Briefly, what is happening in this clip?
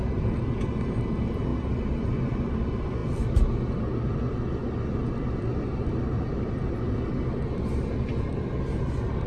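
Steady low rumble of a stationary car idling, heard from inside the cabin.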